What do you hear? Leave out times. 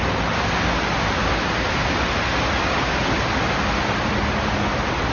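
Steady hiss of outdoor city background noise.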